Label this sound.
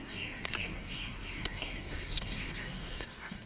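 knife cutting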